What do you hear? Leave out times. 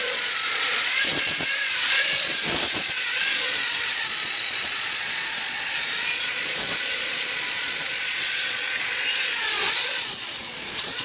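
Handheld angle grinder with a flap disc grinding the joints of a stainless steel tube frame, its whine rising and sagging as it is pressed on and eased off.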